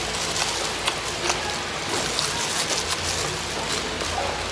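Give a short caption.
Soft crackling and rustling as a hand in a thin plastic glove handles pieces of breaded boneless fried chicken on a plate.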